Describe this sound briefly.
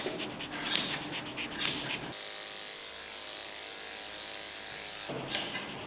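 Grooming scissors snipping through a Yorkshire terrier's long coat a few times.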